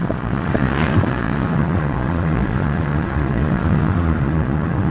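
Steady rumble of a moving vehicle heard from on board: engine, tyre and wind noise blended together, with a few light knocks in the first second or so.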